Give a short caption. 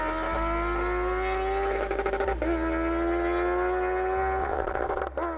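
Kawasaki H2's supercharged inline-four, fitted with an Austin Racing exhaust, accelerating hard away from the camera.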